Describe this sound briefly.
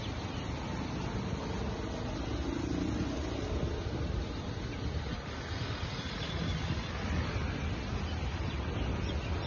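Road traffic at a city intersection: motorcycles and cars passing, a steady low rumble of engines and tyres.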